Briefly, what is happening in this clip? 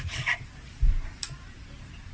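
Knife cutting dried apricots on a wooden cutting board.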